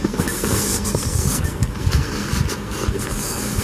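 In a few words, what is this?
footsteps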